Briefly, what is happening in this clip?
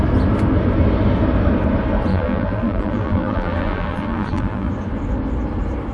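Airbus A330 twin jet engines at high thrust as the airliner starts its takeoff roll, a steady roar that gradually fades as it moves away down the runway.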